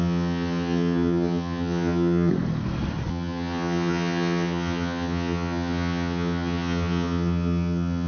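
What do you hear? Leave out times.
ATV engine running hard on a dirt trail, heard up close, with its revs rising and falling continuously as the throttle opens and closes.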